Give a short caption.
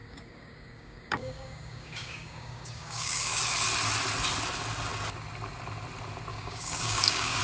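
Beer-battered chicken nuggets deep-frying in hot oil.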